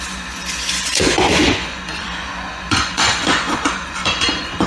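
Metal hand tools, a tape measure and an aluminum speed square, clattering as they are set down and positioned on a vinyl plank: a quick cluster of loud knocks about half a second in, then a run of lighter taps and clinks from about two and a half seconds in.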